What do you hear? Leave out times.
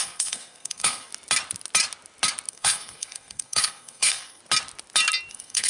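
Hammer striking a hot steel rod being forged into a ground spike.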